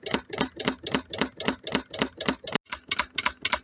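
Home-built alpha-type Stirling engine running slowly, its mechanism clonking about four times a second in a slightly uneven rhythm. The clonking comes from a bolt left loose.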